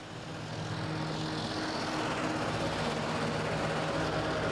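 Engine running steadily: a low hum holding one pitch, growing a little louder during the first second.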